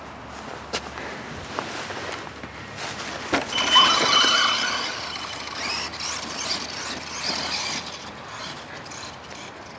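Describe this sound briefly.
Traxxas Summit VXL 1/16-scale electric RC truck with its Velineon brushless motor, driven across grass in bursts of throttle: motor whine and drivetrain whir that rise and fall.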